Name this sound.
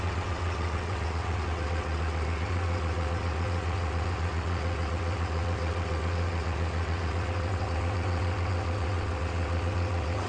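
diesel engine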